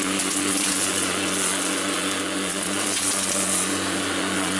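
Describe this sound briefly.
Iskra BK 850-125 angle grinder cutting steel pipe: a steady motor hum that sags briefly under load.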